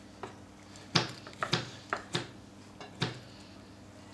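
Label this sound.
cooking utensils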